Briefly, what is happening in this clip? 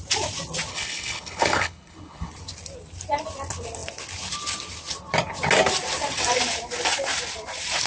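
Tinsel garland rustling and crinkling as it is handled and pressed around a cardboard disc, with tape tearing off the roll and a few sharp clicks and taps.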